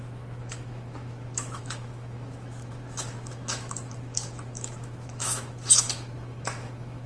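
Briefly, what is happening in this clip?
Close-up eating of snow crab legs: irregular crunches and cracks of shell being bitten and snapped apart by hand, with chewing between them. A steady low hum runs underneath.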